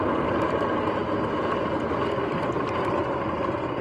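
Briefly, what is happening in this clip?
Sur-Ron X electric dirt bike under way at a steady cruise. A steady whine from its motor and drivetrain drifts slowly up and down in pitch with road speed, over a rushing hiss of tyre and wind noise.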